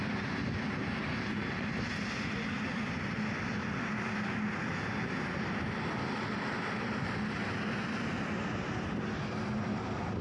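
Boeing 777's twin turbofan jet engines running as the airliner taxis past: a steady, even jet roar with a low hum underneath.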